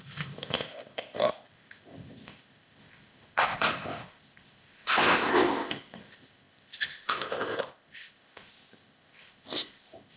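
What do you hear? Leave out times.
Small plastic slime containers being handled, opened and their contents tipped into a glass dish of slime.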